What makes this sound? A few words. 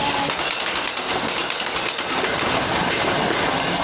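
train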